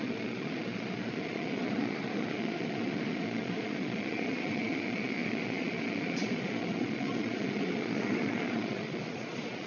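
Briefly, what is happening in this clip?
Automatic car wash running: a steady rumbling, rushing noise of machinery and water.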